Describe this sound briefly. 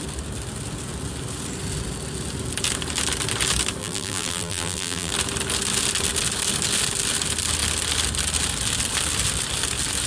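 Rain on a car's roof and windscreen and the hiss of tyres on a wet road, heard from inside the moving car over a low engine hum.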